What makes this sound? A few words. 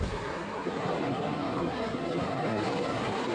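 ocean waves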